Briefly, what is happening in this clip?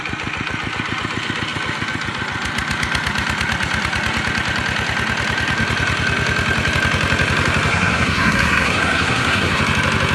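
Two-wheel walking tractor's single-cylinder diesel engine running steadily under load while it pulls a disc plough through the soil, with a fast, even firing beat.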